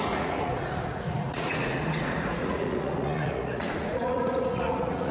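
Badminton rackets striking a shuttlecock in a doubles rally: three sharp hits, roughly one and a half to two seconds apart, each ringing briefly in a large hall, with people talking in the background.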